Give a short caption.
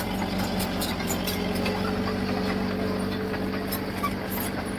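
Diesel engine of a piece of earthmoving machinery running steadily under light load, its pitch shifting a little, with scattered faint clicks and clanks.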